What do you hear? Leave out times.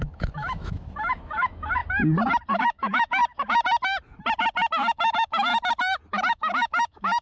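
Geese calling.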